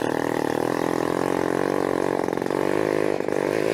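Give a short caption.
Peugeot 103 Vogue moped's single-cylinder 50 cc two-stroke engine running with no exhaust pipe, a harsh, rasping sound.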